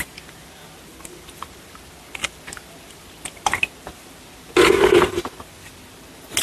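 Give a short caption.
Water sloshing and splashing in a plastic basin in a few short bursts as a hand rubs and scrubs tuber chunks clean, with quiet between.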